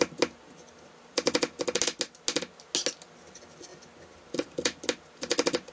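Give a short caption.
Chef's knife mincing garlic cloves on a plastic cutting board.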